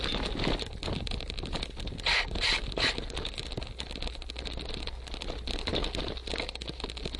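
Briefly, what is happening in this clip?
Cyclocross bike ridden over a rough dirt and gravel trail: a steady crackle of tyre noise and rattling over the ground, with wind rumbling on the microphone.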